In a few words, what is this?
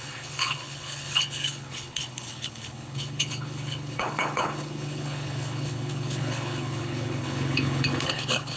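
metal scraping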